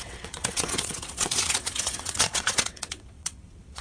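Clear plastic wrapping crinkling and clicking in the hands as a plastic-bagged paper parcel is picked up and handled, with a quieter pause of about a second near the end.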